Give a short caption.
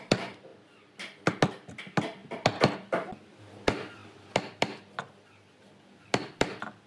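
Wooden mallet striking the handle of a steel chisel to chop square mortises in a wooden block. Sharp knocks come in short runs of a few blows with brief pauses between them.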